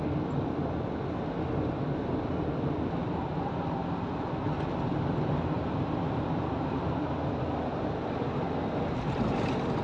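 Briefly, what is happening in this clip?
Car cabin noise while driving.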